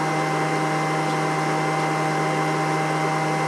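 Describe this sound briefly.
Skid steer engine running at a constant speed: an even drone with a few fixed tones that never rises or falls.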